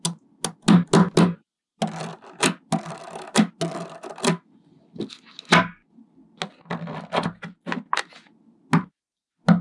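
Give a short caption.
Small neodymium magnet balls clicking together as strands and rows of them are pressed onto a block of balls: quick flurries of sharp clicks, broken by short pauses and stretches of rattling as the balls settle.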